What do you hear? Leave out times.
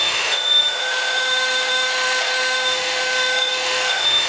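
Revlon One-Step hot-air brush running steadily while drying hair: an even rush of blown air with a steady motor whine.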